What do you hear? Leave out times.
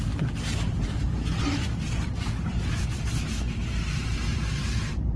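Dry paper towel wiping over a door hinge, a soft rubbing with a couple of light knocks, over a steady low rumble.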